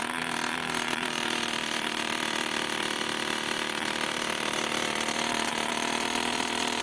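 A small model aircraft engine running steadily at a high, even pitch, with its note lifting slightly about halfway through.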